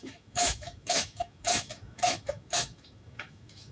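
Sharp, evenly spaced ticks, about two a second, each followed by a fainter click. They stop about three seconds in.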